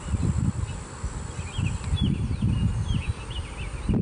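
Outdoor field ambience: irregular low rumbling of wind on the microphone, with small birds chirping in the middle, and a short loud thump near the end.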